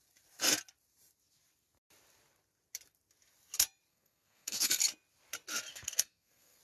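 Aluminium Trangia cook set being handled and fitted together: a few short scrapes and rubs of thin metal parts, with one sharp click about three and a half seconds in.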